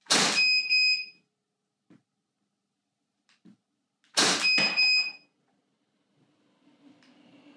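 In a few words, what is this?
air pistol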